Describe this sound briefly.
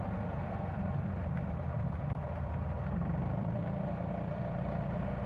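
Yamaha Tricity 300 scooter's single-cylinder engine running steadily at cruising speed, heard from the rider's seat.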